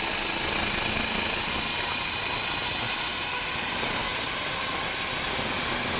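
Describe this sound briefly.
Electric Align T-Rex 450 RC helicopter with a five-blade main rotor and four-blade tail rotor spooling up on the ground.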